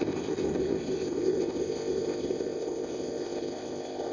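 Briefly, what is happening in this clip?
Handheld power drill spinning a 5/8-inch diamond hole saw at high speed.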